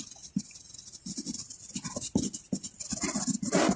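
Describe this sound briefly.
Graphite pencil scratching on drawing paper in many short, quick shading strokes.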